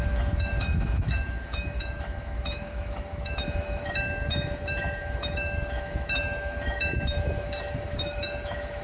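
Railway level-crossing warning bell ringing in rapid repeated strikes, a few a second, with the barriers down to signal an approaching train. A low rumble runs underneath and swells briefly about half a second in and again near the end.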